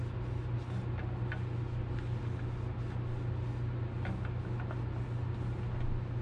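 A cloth wiping and rubbing a plastic leaf-blower fuel tank as it is turned in the hands, with a few faint light ticks from handling, over a steady low hum.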